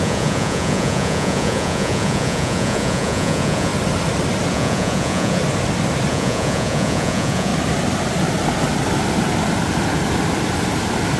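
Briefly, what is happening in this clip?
Steady rushing of a rocky mountain creek cascading over boulders.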